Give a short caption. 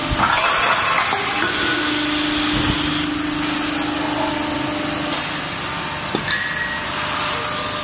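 Oxy-fuel cutting torch cutting steel, giving a steady loud hiss. A steady low hum runs underneath, and there are a few short clicks and knocks.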